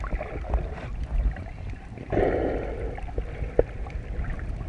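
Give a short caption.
A swimmer breathing heard through an underwater GoPro housing.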